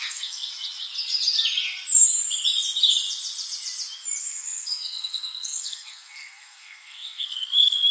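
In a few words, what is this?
songbird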